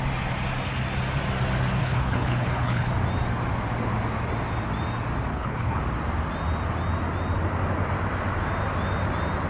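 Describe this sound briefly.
Steady road traffic with a low engine hum.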